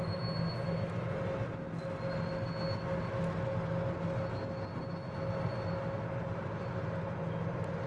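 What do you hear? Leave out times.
Several EMD MP15 switcher locomotives' diesel engines working hard under load as they push a long freight train, a steady low drone with a steady whine above it. A thin high squeal from the rails comes and goes.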